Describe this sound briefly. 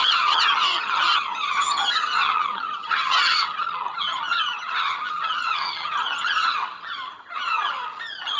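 Flock of seagulls calling, many overlapping cries at once, without a break.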